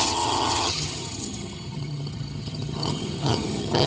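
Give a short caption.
Backpack brush cutter's 32 cc two-stroke Tabata engine running at a steady high speed, spinning an eight-line nylon trimmer head through tall grass.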